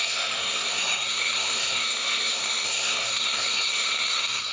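PROCRAFT PW 1100 ES 125 mm angle grinder with a wire brush fitted, running with no load at its lowest speed setting. It picks up speed over about half a second, runs with a steady high whine, and near the end is switched off, its pitch dropping as it winds down.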